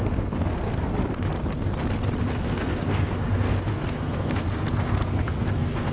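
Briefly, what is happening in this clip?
Small-block V8 of a 22-foot Cheetah Wildcat catamaran deck boat running at speed: a steady engine drone under heavy wind buffeting on the microphone and the rush of the hull over the water. The engine note shifts a couple of times as the boat slows from about 40 to 30 mph.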